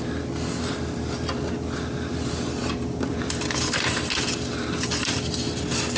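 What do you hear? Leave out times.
Sheet of origami paper being folded diagonally and creased by hand: scattered short crinkles and rubs of the paper over a steady low hum.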